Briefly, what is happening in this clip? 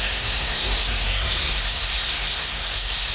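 Diced bacon and wet grated courgette sizzling in a hot frying pan, a steady hiss as the watery courgette goes in.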